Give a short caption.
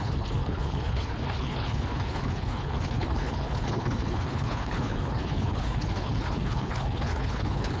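Road noise inside a small car driving on a motorway in rain, heard through the dashcam: a steady low rumble of tyres and engine under the hiss of rain and spray, with rain hitting the windscreen.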